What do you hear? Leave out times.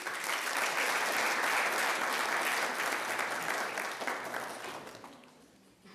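Audience applauding.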